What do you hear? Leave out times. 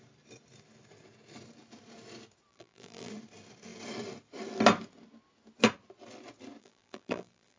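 Steel angle scraping oil-bonded casting sand across a wooden board in short rasping strokes. Several sharp knocks stand out.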